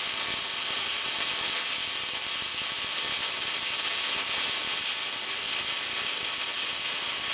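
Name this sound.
welder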